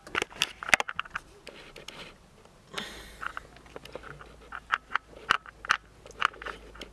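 Handling noise from a handheld camera being turned and repositioned: irregular clicks, knocks and rubbing, some sharp and loud.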